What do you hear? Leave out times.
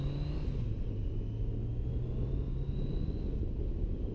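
Touring motorcycle engine idling steadily.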